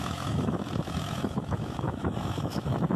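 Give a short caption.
Solis 4415 two-wheel-drive tractor's diesel engine running steadily under load while pulling a cultivator through the soil.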